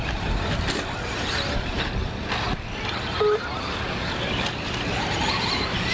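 Radio-controlled 2WD short-course trucks racing on a dirt track, their motors whining up and down as they pass, over a steady low rumble. A short beep sounds about three and a half seconds in.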